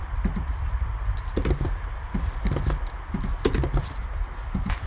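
Typing on a computer keyboard: a quiet run of irregular keystrokes.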